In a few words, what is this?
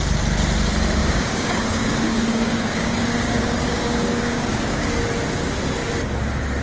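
car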